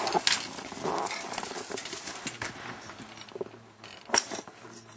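Footsteps crunching through snow, with scattered knocks and rustles, louder at first and then fading.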